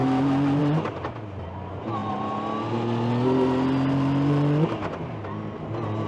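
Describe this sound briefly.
Yamaha YXZ1000R sport UTV's 1000 cc three-cylinder engine, heard from inside the cab under hard acceleration.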